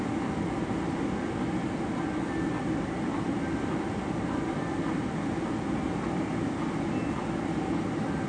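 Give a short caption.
Steady cabin noise inside a Boeing 767-300ER in flight: the jet engines' and airflow's even roar with a low hum and a few faint steady tones above it.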